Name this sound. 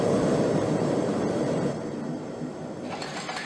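power hammer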